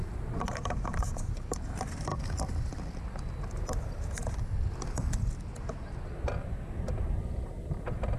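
A hooked bass thrashing and splashing at the water's surface beside the boat, heard as irregular sharp splashes and clicks over a steady low rumble of wind on the microphone.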